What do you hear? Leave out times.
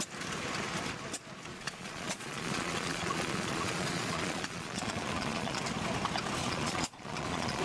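Vintage stationary engines running, the nearest a Victoria vertical engine built by the Bristol Wagon & Carriage Works, with sharp firing strokes coming at uneven intervals.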